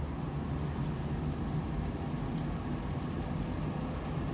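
Steady low engine and road drone inside a Honda Civic's cabin while cruising on the highway, with no revving.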